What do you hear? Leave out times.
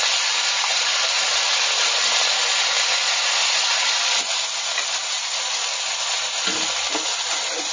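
Chicken pieces sizzling as they sauté with ginger and garlic in a steel pot.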